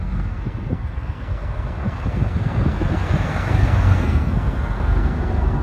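Road traffic: a vehicle passes, swelling to a peak about three and a half seconds in and fading again, over a steady low rumble.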